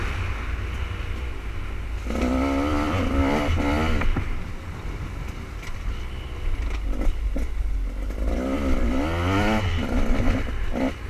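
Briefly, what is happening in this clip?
KTM 200 XC-W two-stroke dirt bike engine being ridden, revving up and falling back again and again as the throttle opens and closes.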